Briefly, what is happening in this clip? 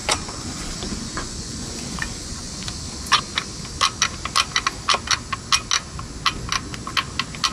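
Ratchet and socket clicking and clinking in irregular clusters of sharp metal ticks while loosening a thermostat housing bolt deep in an engine bay.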